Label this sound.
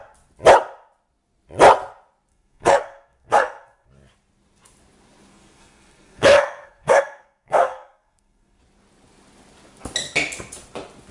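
dog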